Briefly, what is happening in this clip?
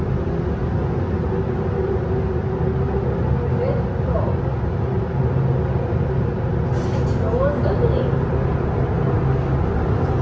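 Kone S MiniSpace traction lift car riding up through the shaft: a steady low hum and rumble in the cab with a faint steady tone.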